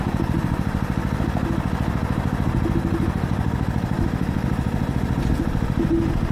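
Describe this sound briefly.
2023 Mutt Razorback 125cc's air-cooled single-cylinder four-stroke engine running at a steady idle.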